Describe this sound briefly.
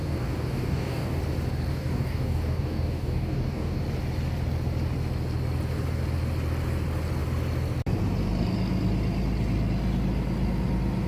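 Boat engine running steadily under way, a low, even hum with the rush of water and wash around the hull.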